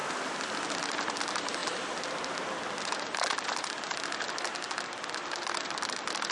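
Bicycle riding noise on city pavement: a steady hiss of tyres and moving air with constant small rattling clicks, and one sharper knock a little under three and a half seconds in.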